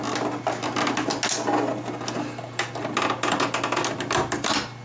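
A quick, irregular run of clicks and clatters from hard parts being handled, loudest about a second in and just before four and a half seconds in, then stopping, over a steady low hum.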